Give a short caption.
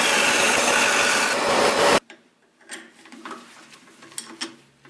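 Bandsaw cutting a dark hardwood block, a steady whir with the hiss of the blade through the wood.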